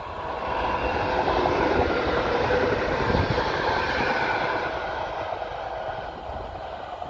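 Electric multiple unit LM4268-003 passing. Its running noise, a steady rush with a faint whine, swells to a peak about one and a half to three and a half seconds in and then slowly fades. Wind rumbles on the microphone underneath.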